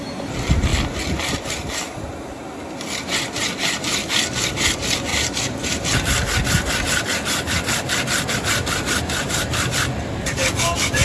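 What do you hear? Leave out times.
Hand saw cutting a wooden knife-handle block, in runs of quick, even strokes with pauses between runs.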